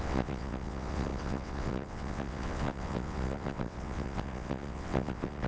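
A vintage car driving, heard from inside the cabin: a steady low engine hum and road noise, with frequent small clicks and rattles.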